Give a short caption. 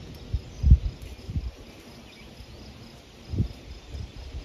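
Insects: a steady, high, rapidly pulsing trill, with the low buzz of bumblebees working lilac blossoms in places. Wind rumbles on the microphone.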